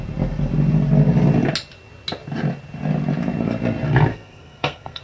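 Pastry cutter wheel rolled twice along a sheet of chebakia dough lying on the board, each stroke a low rumbling roll lasting about a second and a half, with a few light clicks between the strokes.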